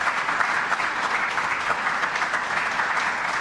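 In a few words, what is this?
applause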